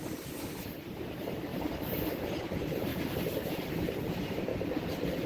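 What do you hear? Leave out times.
BTPN oil tank wagons of a freight train running past at full speed: a steady, loud rumble and clatter of steel wheels on the rails.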